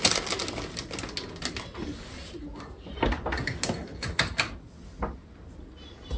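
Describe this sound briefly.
Plastic zip-lock food bag crinkling and rustling as grated cheese is pulled out by hand and sprinkled.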